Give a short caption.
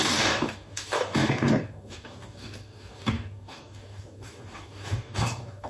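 Electric mini food chopper grinding prawn heads with a little water.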